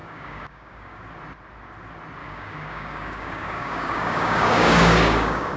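Engine hum and road noise inside a moving car. A rushing sound swells to its loudest about five seconds in and then fades, as a vehicle passes close by.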